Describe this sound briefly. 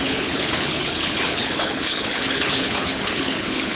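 Eddy current separator running, with a dense, steady clatter of shredded aluminium profile and plastic pieces rattling off the machine, over a low hum.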